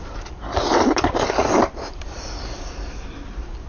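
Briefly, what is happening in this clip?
A metal spoon scraping and clinking in a metal tray of braised pork and broth, with scattered clicks.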